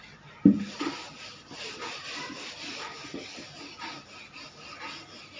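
A brief thump near the start, then a whiteboard duster rubbing back and forth across a whiteboard, wiping off the writing with a faint, steady scrubbing.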